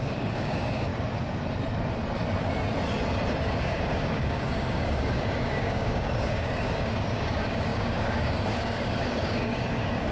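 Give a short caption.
Union Pacific double-stack container train rolling past at steady speed, the continuous rumble and rattle of its cars on the rails.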